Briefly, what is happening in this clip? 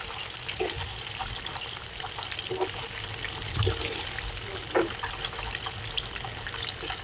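Battered chicken pieces deep-frying in hot oil in a kadai: a quiet, steady sizzling hiss with scattered small pops and, now and then, a sharper crack.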